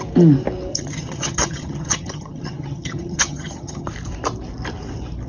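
Close-miked chewing of a mouthful of Cajun corn, with many short wet smacks and clicks of the lips and mouth. A short hummed "mm" falling in pitch about half a second in is the loudest sound.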